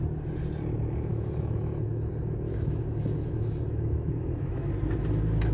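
Car engine and road rumble heard from inside the cabin as the car creeps slowly forward, a steady low hum that grows a little stronger near the end.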